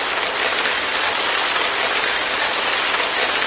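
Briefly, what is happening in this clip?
Steady rain with an even hiss.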